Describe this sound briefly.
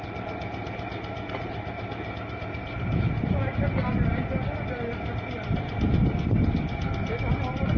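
Motor-driven homemade ladder conveyor running steadily, with a fast, even mechanical clatter.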